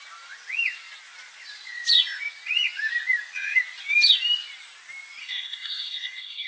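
Songbirds singing: warbling chirps with three sharp downward-sweeping whistles, and a rapid trill near the end. The birdsong fades in and stops shortly before the end.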